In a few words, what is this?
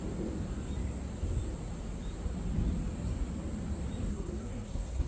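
wind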